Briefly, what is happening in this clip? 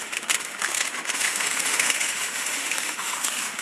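Hail pelting a vehicle's roof and windows, heard from inside the cab: a dense, continuous rattle of countless small impacts.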